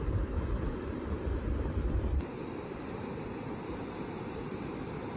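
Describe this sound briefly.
Ocean surf breaking on a beach, heard as a steady rush of noise.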